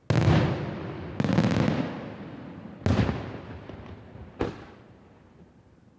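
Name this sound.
fireworks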